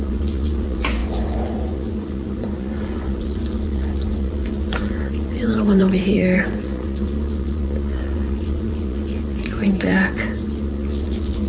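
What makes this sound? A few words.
hum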